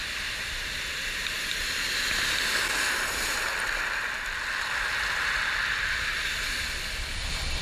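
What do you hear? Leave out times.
Shallow water washing over pebbles: a hiss that swells and eases.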